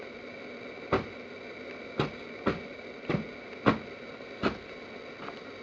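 Tree branches being snapped for Foley, close to the microphone: about seven sharp cracks at uneven intervals, the last one fainter, over a faint steady room hum.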